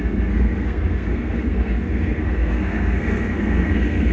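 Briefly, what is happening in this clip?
Freight train rolling past, a steady low rumble of its cars on the track.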